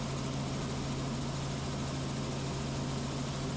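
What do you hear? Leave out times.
Helicopter rotor and engine running at a steady drone, with a strong constant low hum under an even rushing noise.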